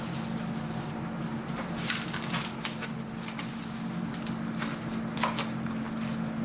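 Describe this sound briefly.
Steady low machine hum of a commercial kitchen.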